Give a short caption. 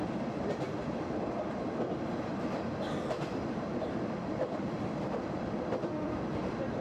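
Kanto Railway KiHa 350 diesel railcar running at speed, heard from inside its cab: a steady mix of engine and running noise with irregular clicks of the wheels over the track.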